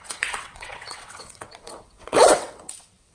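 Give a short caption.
Plastic toys and containers handled by hand.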